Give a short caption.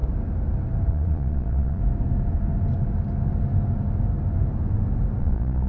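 Car driving, heard from inside the cabin: a steady low rumble of engine and road noise, with a faint hum that drifts slightly in pitch.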